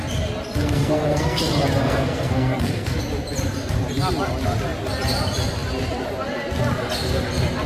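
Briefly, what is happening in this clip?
Basketball bouncing on a wooden gym floor as it is dribbled, repeated thuds echoing in a large hall, with voices throughout.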